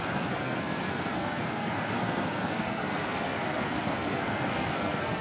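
Floodwater rushing and churning through a breach in an earthen embankment: a loud, steady wash of water with no break.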